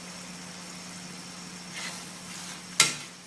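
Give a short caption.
Thick mushroom curry sizzling in a non-stick wok as a spatula stirs it, with the pepper powder just added, with about half a dozen sharp knocks and scrapes of the spatula against the pan.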